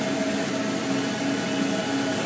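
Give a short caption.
Diesel engine of a Volvo tracked feller buncher with a Satco 630 felling head, running steadily.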